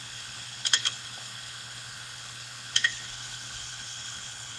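Opened hard disk drive spinning with a steady hum and hiss, its head arm clicking three times in quick succession about a second in and twice more about three seconds in: the drive struggling to read after the magnet test.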